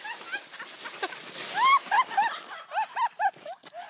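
A brief scraping hiss of a sled sliding down packed snow, then a high-pitched voice squealing in a quick run of short rising-and-falling yelps, about four a second.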